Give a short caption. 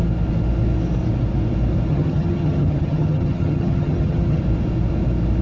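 Steady cabin noise inside a Boeing 737-800 in flight: the low drone of its CFM56 engines and the rush of air along the fuselage, with a faint high whine above it.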